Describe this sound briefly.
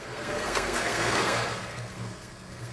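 Linear ball-bearing block rolling along its supported round steel rail.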